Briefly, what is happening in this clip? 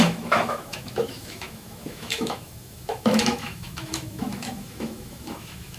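Plastic toys and a plastic basket knocking and clattering in a series of separate knocks.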